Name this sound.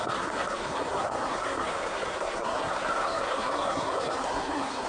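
animal calls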